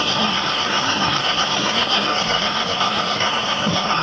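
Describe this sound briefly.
SoundTraxx Tsunami2 sound decoder in an HO scale Walthers Proto GP7 model locomotive, playing a steady diesel prime-mover running sound through the model's small speaker while the locomotive rolls slowly with its brakes applied.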